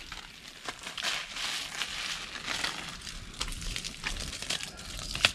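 Footsteps crunching and rustling through dry fallen leaves, in an irregular run of crackles, with a low rumble near the end.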